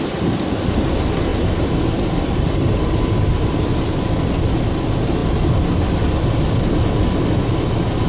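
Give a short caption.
Wind buffeting the camera microphone.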